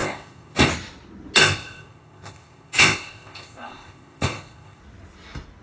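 A stick striking a freestanding punching bag on a spring pole: five sharp whacks at irregular intervals of about a second, with fainter knocks between them.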